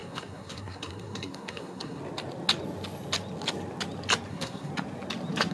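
Irregular sharp clicks and ticks, several a second, with a couple standing out louder, over a steady low hum.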